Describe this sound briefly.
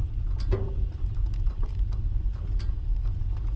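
Wood fire crackling in an open fireplace: irregular sharp pops and snaps over a steady low rumble and hiss.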